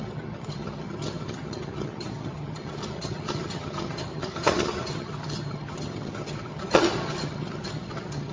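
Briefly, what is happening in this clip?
Small hand ratchet clicking in short irregular runs as it turns a bolt on an engine's water inlet connection.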